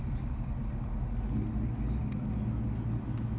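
A motor vehicle's engine idling with a steady low rumble.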